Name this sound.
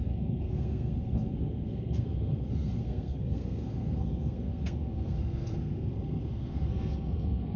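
train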